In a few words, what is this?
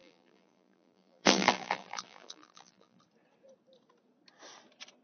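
shotgun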